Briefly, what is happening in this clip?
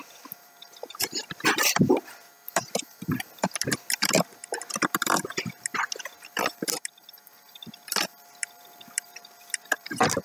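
Irregular knocks, scratches and rustling as cats clamber over the top of a quilt-draped door, mixed with close handling noise from the phone. The sounds come in uneven clusters of sharp clicks and scrapes, with a few quiet gaps.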